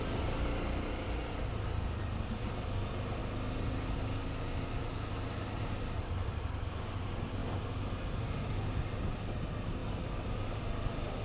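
Motorcycle engine running steadily while riding, a low hum under a constant noisy rush of air and road noise.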